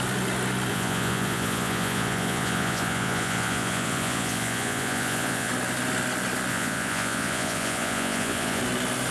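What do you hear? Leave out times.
Small Kubota tractor's diesel engine running steadily under load as it works a flooded rice paddy.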